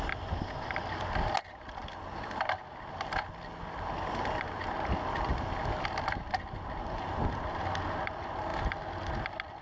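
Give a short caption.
Steady hum of city street traffic while the bicycle stands still.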